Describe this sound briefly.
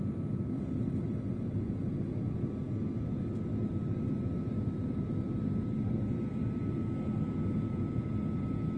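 Airliner cabin noise on final approach: a steady low rumble of engines and airflow with a thin, constant high whine over it.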